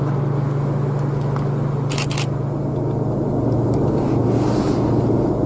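Low rumble of an approaching freight train's diesel locomotives, still out of sight, slowly growing louder. A couple of brief clicks come about two seconds in.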